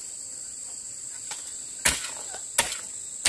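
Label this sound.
hoe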